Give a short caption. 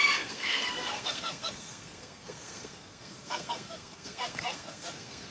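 Tibetan mastiff puppies whining and yelping.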